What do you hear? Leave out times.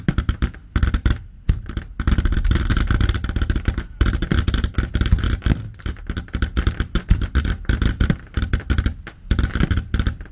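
Fireworks display.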